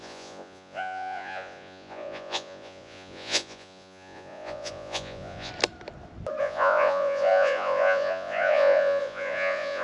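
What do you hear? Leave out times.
A pack of beagles baying on a rabbit's trail.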